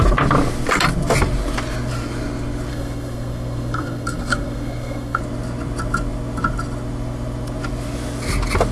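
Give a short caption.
Scattered small clicks and taps of hand tools, tweezers and pliers, handled against a circuit board and workbench, over a faint steady hum.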